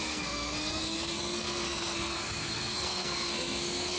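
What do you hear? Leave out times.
Large two-handled electric drill running under load as its cutter works into a valve seat of an engine cylinder head, the motor whine wavering slightly in pitch.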